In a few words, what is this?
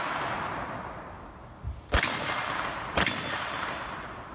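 submachine gun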